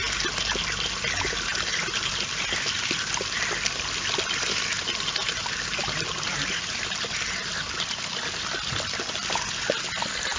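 Garden hose spray nozzle running a steady jet of water into a shallow plastic paddling pool, the water splashing and pattering on the pool's surface, with a few faint clicks.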